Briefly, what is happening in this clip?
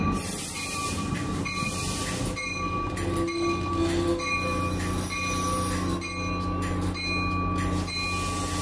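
Shoreline East commuter train, hauled by a GP40-3H diesel, arriving and braking at the station.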